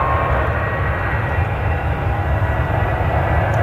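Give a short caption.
Boeing 737-800's CFM56-7B turbofan engines spooling up to takeoff thrust.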